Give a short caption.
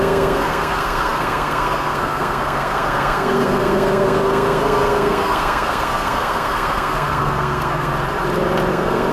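A vehicle engine accelerating again and again.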